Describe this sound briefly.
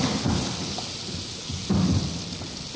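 Rainstick's steady rushing hiss, with a few soft thuds of dancers' bare feet on the floor.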